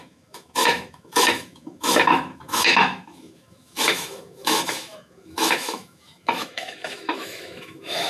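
Kitchen knife roughly chopping red onion on a round wooden chopping board: a string of about a dozen knocks of the blade through the onion onto the wood, roughly two a second, loudest in the first half.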